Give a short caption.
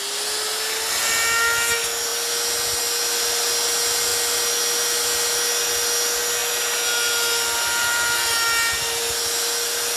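Trim router running with a round-over bit, cutting along the edge of a glued wooden piece.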